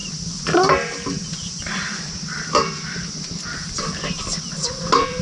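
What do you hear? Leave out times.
Metal ladle stirring and scraping in a large aluminium cooking pot, with a few sharp, ringing metal clinks against the pot and a steel plate.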